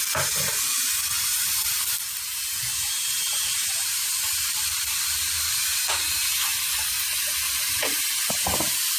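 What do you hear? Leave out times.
Oil sizzling under a paratha shallow-frying on a tawa.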